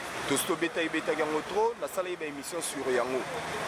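Continuous speech in conversation over a steady background noise.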